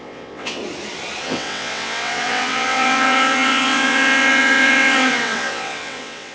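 Handheld rotary tool with a wire wheel spinning up, running at a steady high whine with a hiss of wire on metal while it scrubs rust off a steel motorcycle frame, then winding down near the end.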